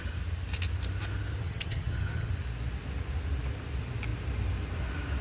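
A few faint snips of small scissors cutting a thin paper strip into a pointed flag end, short clicks spaced apart over near silence.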